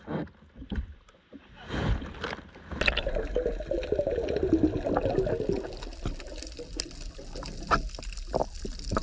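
Water splashing and sloshing as a snorkeling spearfisher ducks under the surface, then bubbles gurgling around the diver, then muffled underwater ambience with a steady low rumble and scattered sharp clicks.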